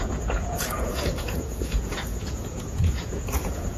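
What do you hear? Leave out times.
Close-miked chewing: a person eating with the mouth open, making a quick, irregular run of sharp mouth clicks and smacks.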